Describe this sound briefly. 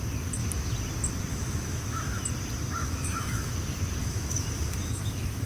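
Outdoor ambience: a steady low rumble under a constant high-pitched insect drone.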